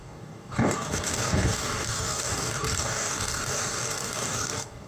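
Electric arc welder crackling and sizzling for about four seconds, starting sharply about a second in and cutting off abruptly near the end: a weld bead being run on painted steel, the arc burning through the paint.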